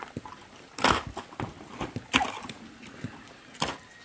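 Slow footsteps crunching on gravel, a step about every second and a half.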